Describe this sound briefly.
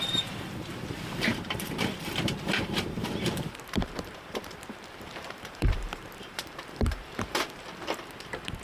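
Small wood-burning tent stove with split logs being fed in.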